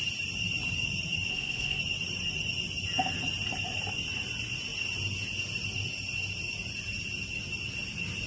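A steady high-pitched tone, unbroken, with fainter higher overtones, like an alarm or whine. Under it, a soft low rush of thick coconut shake being poured from a steel vessel into glasses.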